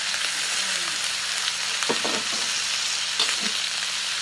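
Washed paku remudang fern shoots sizzling in hot oil with fried shallots, garlic, chilli and belacan, a steady frying hiss. A few short scrapes of the spatula stirring the pan about two seconds in and again past three seconds.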